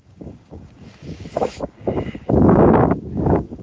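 Wind buffeting a phone's microphone in irregular gusts, building to a loud, dense rush in the second half.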